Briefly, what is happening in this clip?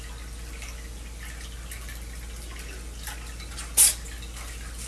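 Plastic ball rolling and knocking around a circular plastic track toy as kittens bat at it.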